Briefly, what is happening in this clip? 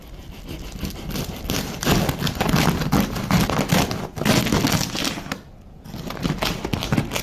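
A knife sawing through the crisp crust of a freshly baked loaf.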